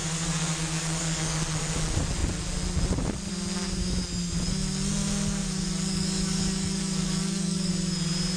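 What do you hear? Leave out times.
Quadcopter's four motors and propellers buzzing steadily at close range, with a high whine over a lower hum, their pitch shifting a little as the throttle changes.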